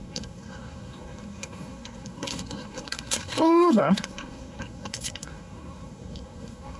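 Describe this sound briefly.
Close chewing of a soft chocolate chip cookie: quiet mouth clicks and smacks throughout.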